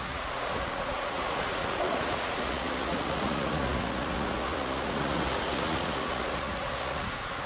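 Wind gusting on the microphone over the steady rush of sea swells along the side of a moving cruise ship, with a faint steady hum underneath.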